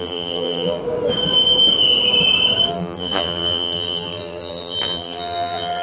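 Passenger coaches of an arriving Indian Railways express rolling past at low speed, their wheels and brakes giving a high-pitched squeal that comes and goes as the train slows. Two sharp knocks come about three and a half and five seconds in.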